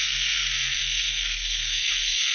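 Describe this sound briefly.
Car onboard audio: a low engine rumble with scattered clicks.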